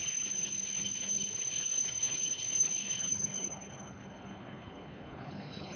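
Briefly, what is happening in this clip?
Hokuriku Shinkansen W7 series train moving slowly alongside the platform, giving a steady rumble of wheels and running gear.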